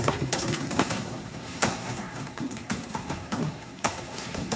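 Scattered, irregular light clicks and taps in a small room.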